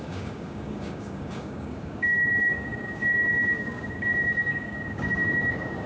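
Metro train door-closing warning beeps: a single high tone sounding about once a second, starting a bit over one and a half seconds in, over the low hum of the train standing at the platform, signalling that the doors are about to shut.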